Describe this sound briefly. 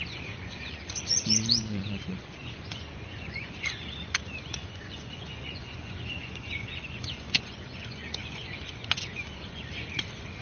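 Small birds chirping repeatedly over a faint, steady outdoor background, with scattered light clicks from Manila tamarind (camachile) pods being split open and handled by hand.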